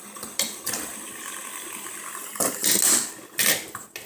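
Plastic fidget spinners clicking and knocking against a glass tabletop: a couple of faint clicks, then several sharp knocks close together past the halfway mark.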